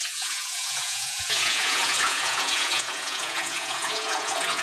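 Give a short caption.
Running water as raw chicken is washed.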